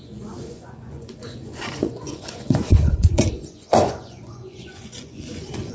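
Metal fire tongs knocking and clicking as dried cow-dung cakes are gripped and moved beside a clay stove. There is a short cluster of knocks around the middle and one sharp click just after.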